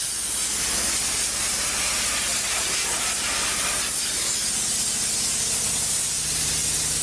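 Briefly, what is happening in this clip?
Compressed-air blow gun with a long wand blasting chaff and dust out of a round baler's pickup and rotor cutter: a continuous loud air hiss that wavers as the nozzle moves, over a steady low hum.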